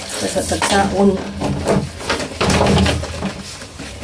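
Wet plastic refrigerator drawers and shelves being scrubbed and handled by hand, with scrubbing noise and several sharp clacks as the plastic parts knock together.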